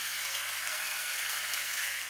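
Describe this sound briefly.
Battery-powered electric salt mill grinding salt.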